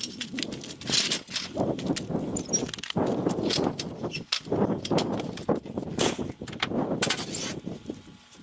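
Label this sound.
construction work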